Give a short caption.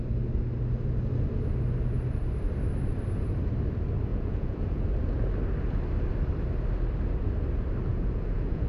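Wind buffeting the microphone of a hood-mounted GoPro at freeway speed, mixed with road and tyre noise: a steady, loud low rumble.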